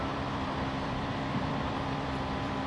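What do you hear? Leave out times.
Steady rush of floodwater flowing across a street.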